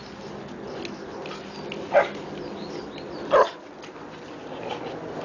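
A dog barking twice, two short loud barks about a second and a half apart.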